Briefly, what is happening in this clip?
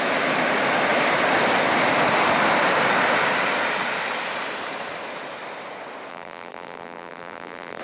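Storm surf breaking on a pebble beach.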